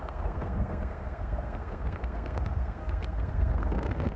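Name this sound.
vehicle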